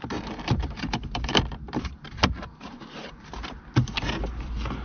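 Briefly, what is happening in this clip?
Hard plastic car interior trim clicking, knocking and rattling as the centre console's gear lever surround panel is worked loose by hand. The knocks come irregularly, a few sharper than the rest, over a low rumble.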